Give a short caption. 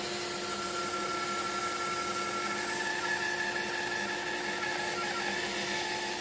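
Bandsaw running with a steady hum while a thick glued-up block of wood is fed through the blade.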